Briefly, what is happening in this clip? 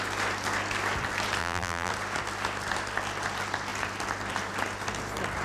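Audience applauding, many hands clapping at a steady level throughout.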